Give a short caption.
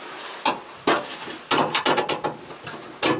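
Sharp clicks and clanks of hands and tools working on the drum roller hardware inside a GE Profile dryer cabinet during a drum roller replacement.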